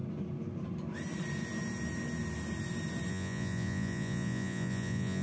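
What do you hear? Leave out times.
A small electric motor whirring steadily, with a thin high whine.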